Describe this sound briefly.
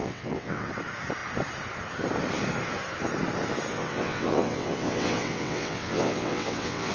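de Havilland Canada DHC-6 Twin Otter's twin turboprop engines on approach to land.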